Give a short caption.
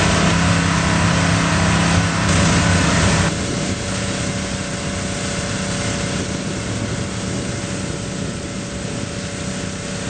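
Small gasoline engine of a pressure washer running steadily, with the hiss of its high-pressure water spray hitting the riveted steel side of a locomotive tender. The sound shifts abruptly in level a few times.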